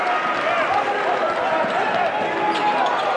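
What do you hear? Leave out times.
Live basketball game sound in an arena: a crowd of many voices calling out, with a basketball being dribbled on the hardwood court.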